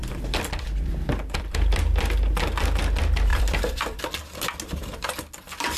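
Handling noise on a handheld camera's microphone: fast, irregular clicks and rubbing over an uneven low rumble as the camera is moved about.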